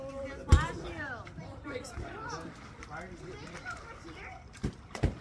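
Voices of people and children playing in a swimming pool, chattering and calling over each other, with a few sharp short knocks, the loudest about half a second in and two close together near the end.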